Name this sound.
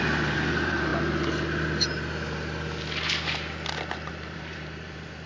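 ramrod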